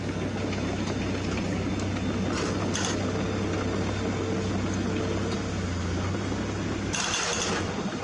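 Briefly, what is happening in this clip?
Everdigm EHB06 hydraulic breaker on a Komatsu PC78US mini excavator hammering rock: a loud, fast, steady run of blows over the excavator's diesel engine.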